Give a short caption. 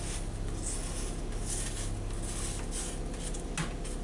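Knife paring the peel off an apple: faint, repeated scraping strokes of the blade through the skin.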